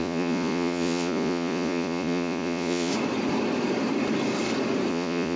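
Steady low background noise, with three brief high swishes about a second and a half apart as the tinsel streamers of a cat wand toy are whipped through the air.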